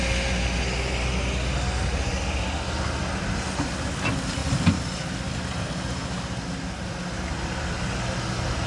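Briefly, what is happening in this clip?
Heavy diesel construction machinery running steadily, its engine note swelling and easing with load.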